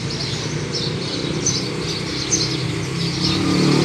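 Small birds chirping again and again over the low hum of an engine that grows louder near the end.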